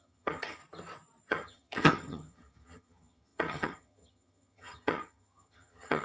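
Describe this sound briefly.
A knife slicing down through a steamed cassava cake and knocking on the plate beneath, about a dozen short sharp knocks at uneven intervals.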